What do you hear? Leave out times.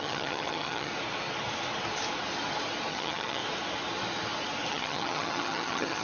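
Canister vacuum running steadily through its hose and wand, with scattered sharp clicks as debris is sucked up the hose.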